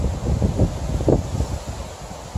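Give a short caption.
Wind buffeting the microphone in uneven gusts that swell and die back, a loud, low-heavy rushing with no steady pitch.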